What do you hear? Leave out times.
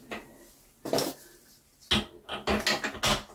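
Plastic toilet seat and its hinge hardware knocking and clicking as the seat is pressed into place on its mounting bolts: a string of irregular sharp knocks, a few with a brief ringing tail.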